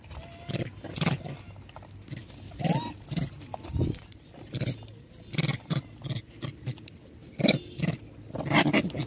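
A troop of rhesus macaques foraging on gravelly ground, with short scratching and scuffling noises throughout. A few brief rising squeaky calls come about half a second in and again about two and a half seconds in.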